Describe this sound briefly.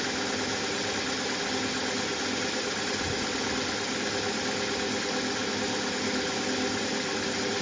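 Motor-driven malt-cleaning machine running steadily with a hum, malt grains hissing as they pour in and run over its sieve screens.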